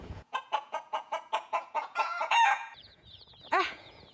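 Chickens clucking in a quick run of calls, then from about three seconds in a rapid stream of high, thin peeps from a box of Kenbro chicks, with one more cluck near the end.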